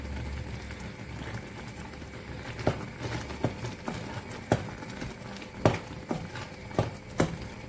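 Wooden spoon stirring chopped apples and walnuts in a small stainless steel saucepan of sugar syrup, knocking against the pan in irregular taps from about two and a half seconds in, over a low steady hum.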